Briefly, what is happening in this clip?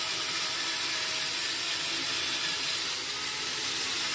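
Handheld electric coconut scraper running at its slow setting, its stainless steel dome cutter grating the flesh out of a coconut half: a steady motor whir with a scraping hiss, the motor's pitch wavering as the cutter bites into the flesh.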